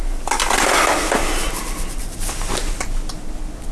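Clothing rustling as a collar and tie are handled: a dense crackle of fabric noise starting about half a second in, and a shorter one near three seconds.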